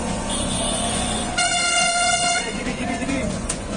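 A vehicle horn sounds one steady blast of about a second near the middle, over the continuous engine rumble and street traffic heard from inside a moving auto-rickshaw.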